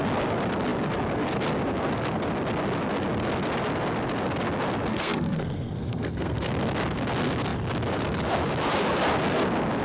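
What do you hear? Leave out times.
Wind buffeting a phone's microphone while riding on the roof of a moving vehicle at road speed: a loud, steady rush of wind noise.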